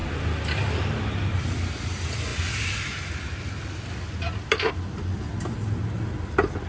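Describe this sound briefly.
Metal utensils clicking and scraping against small steel woks as batter for thin coconut crepes is swirled and cooked over charcoal, with faint sizzling and several short scrapes. A steady low hum runs underneath.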